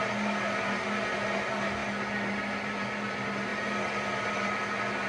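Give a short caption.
High-powered countertop blender running steadily at full speed on its hot setting, liquidising boiled beetroot and carrot in their hot cooking broth into smooth juice: an even motor whine with a low hum that never changes.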